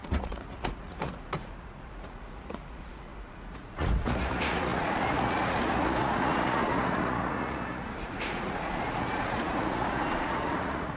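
Footsteps, then a car door shutting with a thump about three and a half seconds in, followed by a Tesla Model S electric saloon driving off and past: a rush of tyre and road noise that swells and fades.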